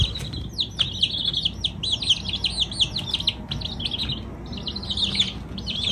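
A brood of young Easter egger and starlight green egger chicks peeping, many rapid high chirps, each falling in pitch, overlapping almost without a break and stopping just before the end.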